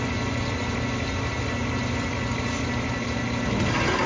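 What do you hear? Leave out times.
Precision Matthews metal lathe running under power while single-point cutting a 5-threads-per-inch Acme thread, a steady hum of motor and gearing. It grows louder.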